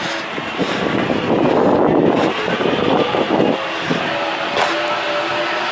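A car passing on the street, its tyre and engine noise swelling about one and a half seconds in and then fading to a steady traffic hum.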